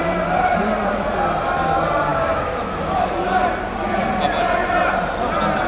neoscenes: football fans in Kiel
Kiel, Germany